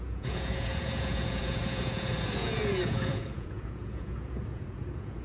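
Power drill running for about three seconds, then winding down in pitch as the trigger is released.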